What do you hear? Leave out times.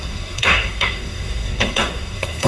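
Socket wrench on an extension undoing the small 8 mm bolts of a Yamaha Xeon scooter's cover behind the CVT: a dozen or so sharp metallic clicks at uneven intervals.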